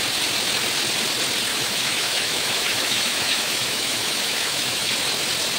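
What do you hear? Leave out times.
Steady, even hiss with no distinct separate sounds.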